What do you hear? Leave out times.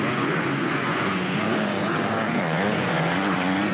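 Motocross bike engines revving up and down as the bikes ride through a dirt corner, the pitch rising and falling with the throttle.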